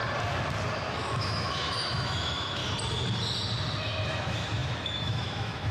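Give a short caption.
Basketball game sounds in a gym: a ball bouncing on the court, many short high squeaks, and players' voices in a reverberant hall.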